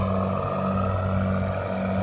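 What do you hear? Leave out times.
Grumman Widgeon twin-engine amphibian flying low past.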